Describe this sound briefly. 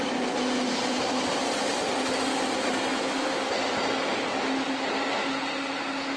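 Seibu 10000 series 'New Red Arrow' limited express train pulling out of a station and picking up speed. Steady rolling noise carries a motor whine that rises slowly in pitch, with a few sharp clicks of wheels over rail joints.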